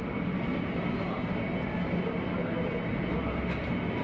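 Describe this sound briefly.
Twin rear-mounted turbofan engines of a Bombardier CRJ-700 regional jet running at taxi idle, a steady jet whine over a low rumble as the aircraft taxis.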